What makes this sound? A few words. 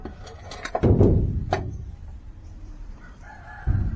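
rooster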